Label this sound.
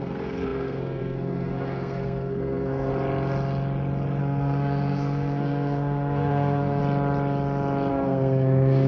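propeller airplane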